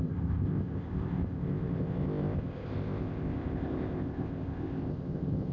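Steady rumble of a car on the move, road and engine noise heavy in the low end, with wind buffeting the camcorder microphone.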